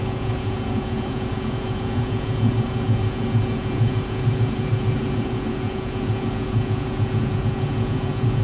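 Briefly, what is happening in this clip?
Vintage Candy 133 front-loading washing machine going into its spin.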